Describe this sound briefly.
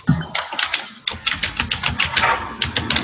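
Typing on a computer keyboard heard over a video call.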